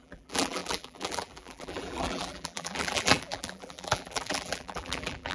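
A graphics card being unboxed: its clear plastic bag crinkles and rustles in quick, irregular handling noises as the card is lifted out of its cardboard box and unwrapped.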